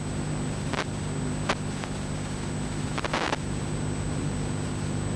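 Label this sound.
electrical hum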